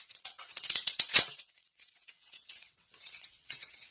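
Poster packaging crinkling and tearing as a rolled poster is worked free of its glued wrapping: a run of sharp crackles over the first second and a half, loudest about one and a half seconds in, then fainter rustles near the end.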